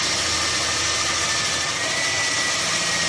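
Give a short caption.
Electric core drill with a large core bit running at steady speed, boring into the wall. A constant motor hum with a faint high whine on top.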